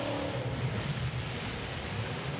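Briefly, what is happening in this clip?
Several full-size demolition derby cars' engines running and revving together, their pitch rising and falling over and over.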